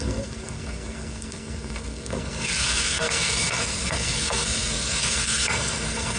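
Chopped tomatoes sizzling in oil in a kadhai while being stirred, the spatula clicking against the pan several times. The sizzle turns louder about two and a half seconds in and stops abruptly near the end.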